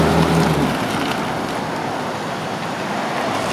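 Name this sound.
car engine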